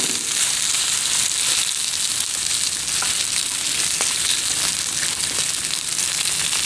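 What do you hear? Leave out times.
Slices of pork and onions sizzling steadily on a hot flat griddle. A cleaver and tongs scrape and click against the plate as the meat is cut and turned.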